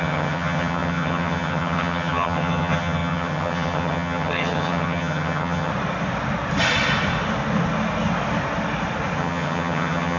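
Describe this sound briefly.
Steady low rumble of gym room noise with a murmur of voices, and a few soft knocks.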